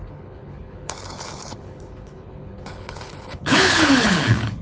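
Stick-welding arc on a steel frame, crackling and sizzling in short bursts as welds are laid: two faint bursts, then a loud one lasting about a second near the end.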